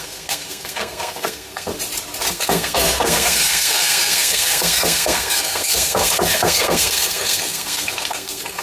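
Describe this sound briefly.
Food frying in a pan with a steady sizzle, while a utensil stirs and scrapes it, giving many quick clicks and knocks against the pan.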